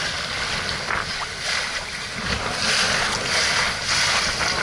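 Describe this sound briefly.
Wind buffeting the microphone over water splashing and rushing along the hull of a small wooden sailing yacht under way in choppy water.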